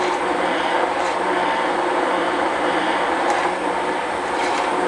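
Hand-held immersion blender running steadily in a tall beaker, blending raw eggs.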